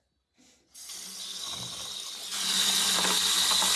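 Kitchen or bathroom tap running into a sink over a pile of markers, starting about a second in and getting louder partway through.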